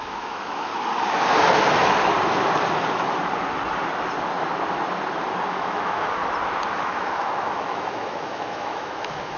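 Road vehicle noise on a street: a rushing sound that swells about one and a half seconds in and then slowly fades, with a few faint clicks near the end.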